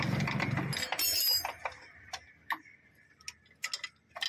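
Scattered sharp metallic clicks and clinks of hands and tools working on a car's front shock absorber mounting bolts. A low steady hum runs under the first second and then stops.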